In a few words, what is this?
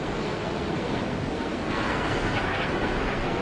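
ocean surf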